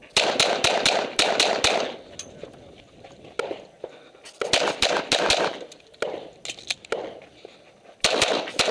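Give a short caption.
Semi-automatic pistol fired in rapid strings of several shots.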